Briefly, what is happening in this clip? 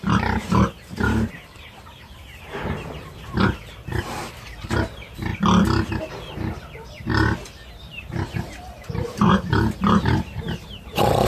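Domestic pig grunting in many short, irregular grunts.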